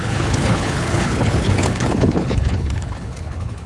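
Golf cart driving fast over wet grass: a steady rumble of tyres and drivetrain, with wind buffeting the microphone. It eases off about three seconds in, and a fast, even ticking comes in near the end.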